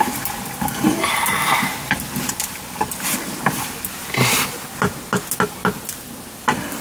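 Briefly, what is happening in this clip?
Wooden stirring stick knocking against a soot-blackened cooking pot on a wood fire.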